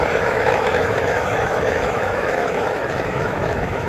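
Homemade electric ice auger, driven by a Toyota electric power-steering motor, drilling through lake ice: a steady grinding whir that fades a little as the auger sinks.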